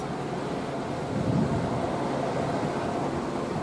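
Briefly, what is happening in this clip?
Steady rumble of motor vehicles with a constant low engine hum.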